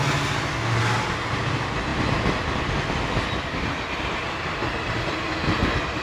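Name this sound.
passenger train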